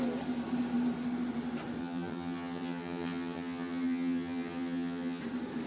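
A navy ship's onboard machinery humming steadily, with one constant low tone over an even mechanical hiss.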